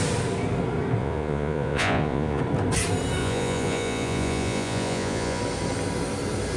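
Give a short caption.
Long Island Rail Road M7 railcar toilet finishing its flush.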